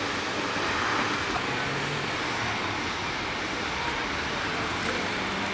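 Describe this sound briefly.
Steady rushing noise with a low hum that drifts slowly in pitch.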